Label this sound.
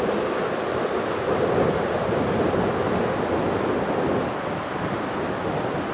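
wind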